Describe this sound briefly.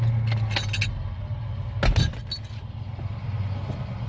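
Old Chevrolet pickup's engine running with a steady low hum heard from inside the cab.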